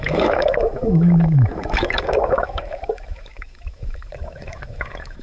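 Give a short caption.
Muffled underwater sound of water moving around a camera held below the surface.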